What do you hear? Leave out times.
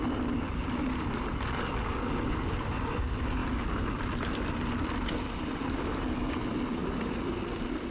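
Mountain bike rolling along a rutted dirt forest track, heard from the bike: loud, steady tyre and wind noise with a few sharp clicks and rattles.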